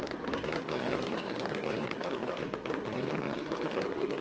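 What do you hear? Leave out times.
Aerial fireworks display: a dense, continuous barrage of rapid crackling and popping reports.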